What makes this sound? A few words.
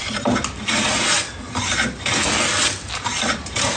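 hand plane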